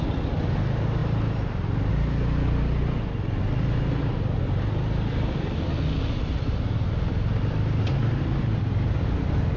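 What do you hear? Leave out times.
149cc Kavan S scooter's single-cylinder engine running steadily at low speed, with tyre and street noise.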